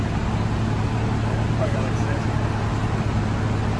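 BMW convertible soft top retracting: the roof mechanism runs with a steady, even hum while the top folds back.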